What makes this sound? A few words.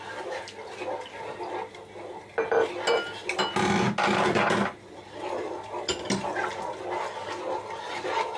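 milk sizzling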